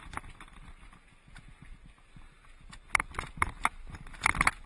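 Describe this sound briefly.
Mountain bike rattling over a rocky desert trail: irregular clatter and sharp knocks as the tyres and frame hit loose rock, over a steady rolling noise.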